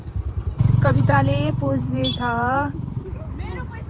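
Motorcycle engine running at low speed as it comes up the road. Its rumble grows louder about a second in and fades near the end, with a raised voice over it.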